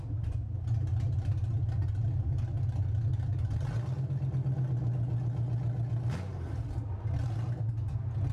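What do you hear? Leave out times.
Ford F100 pickup's engine running loud and unmuffled through open headers, with a few swells in level as it is revved, while the truck creeps forward under its own power.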